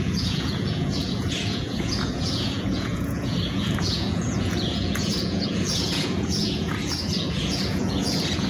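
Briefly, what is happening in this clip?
Many birds chirping, with short high chirps repeating densely throughout, over a steady low background rumble.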